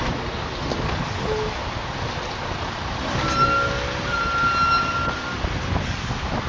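Heavy truck hauling a boat on a multi-axle low-bed trailer, moving slowly: a steady low engine rumble with road noise. A short high squeal comes about three and a half seconds in, and a longer one follows just after.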